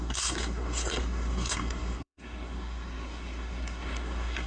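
Close-up crunching of a bite into a crispy fried snack being chewed: three sharp crunches about two-thirds of a second apart in the first two seconds, then the sound cuts out briefly and only faint chewing remains.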